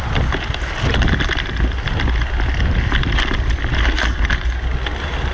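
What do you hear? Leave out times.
A mountain bike rolling fast along a dirt singletrack, heard from a camera mounted on the bike or rider: wind buffets the microphone with a steady low rumble over the hiss of the tyres, and the bike clicks and rattles over bumps.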